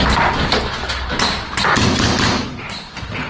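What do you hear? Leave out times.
Scattered sharp clicks and knocks.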